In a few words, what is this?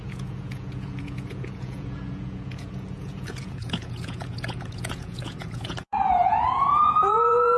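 siren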